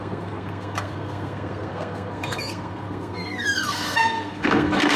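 Metal door bolt and window grille being handled: a click, a short squeak, then a drawn-out squeak falling in pitch, and a louder clatter near the end.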